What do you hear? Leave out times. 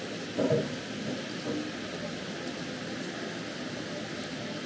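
Scissors cutting a snake plant's thick leaves: a few short snips and clicks, scattered and irregular, over a steady low background hum.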